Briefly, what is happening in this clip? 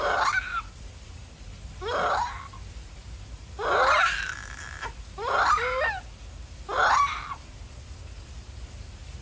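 Japanese macaques screaming.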